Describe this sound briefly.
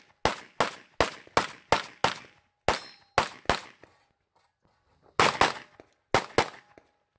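Rapid pistol fire in a USPSA practical-shooting stage: about twenty shots, many in quick pairs.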